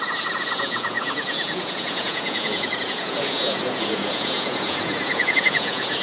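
Tropical forest insect chorus: steady high-pitched shrilling with rapid pulsing trills that fade out and return.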